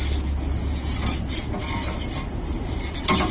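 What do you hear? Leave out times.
Steady hiss and rush of the Ooni Koda 16's gas burner, with a few short scrapes of a metal turning peel against the baking stone as the pizza is turned.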